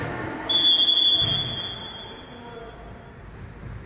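Referee's whistle: one long steady blast of about a second and a half, then a second, shorter and higher whistle tone near the end, over faint voices in the gym.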